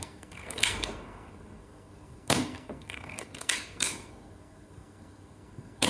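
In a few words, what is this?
desoldering pump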